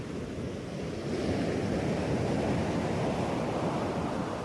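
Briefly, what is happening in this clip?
Ocean surf.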